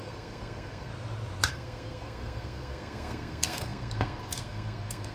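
Small metal clicks and taps as the parts of a diesel injection pump's governor flyweight assembly are fitted and handled: one click about one and a half seconds in, then a run of quicker clicks near the end. A steady low hum runs underneath.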